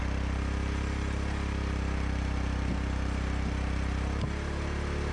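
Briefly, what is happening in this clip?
Small gas engine of a hydraulic log splitter running steadily.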